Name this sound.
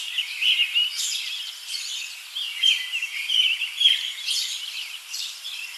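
bird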